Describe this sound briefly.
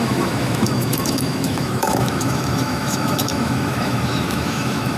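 Metal scraper scratching leftover glass shards and adhesive off the back housing of an iPhone 11.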